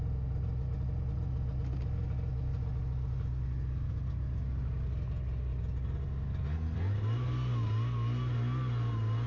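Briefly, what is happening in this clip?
Taiga Varyag 550 snowmobile's two-stroke engine running while riding.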